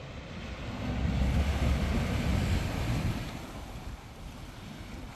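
A 4WD wading through a shallow creek crossing: water rushing and splashing around its wheels over a low rumble, swelling loudest in the middle and fading toward the end, with wind buffeting the microphone.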